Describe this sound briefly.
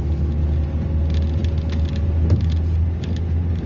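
A vehicle's engine and road noise heard from inside the cab while driving, a steady low drone.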